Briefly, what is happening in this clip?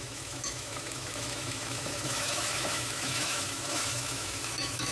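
Chicken pieces frying in curry paste in a stainless steel pot, sizzling steadily while a metal ladle stirs and scrapes through them; the paste is being fried until its oil separates.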